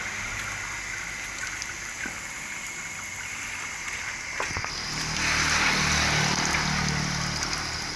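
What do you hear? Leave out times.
Water from a garden hose flushing through a bus radiator core and running out onto the ground, a steady trickling and rushing.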